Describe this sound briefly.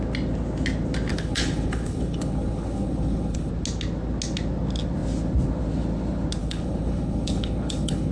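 Scattered faint clicks and light taps over a steady low hum.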